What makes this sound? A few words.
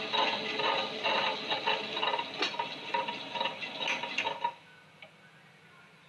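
wet grinder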